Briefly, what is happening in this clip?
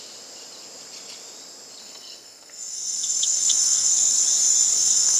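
Insects droning in high, steady chorus, changing in pitch and loudness at several cuts.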